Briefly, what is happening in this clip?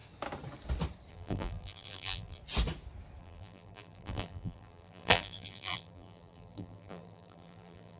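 Scattered sharp clicks and light knocks from handling a small two-stroke trimmer carburetor and a spray can of carburetor cleaner.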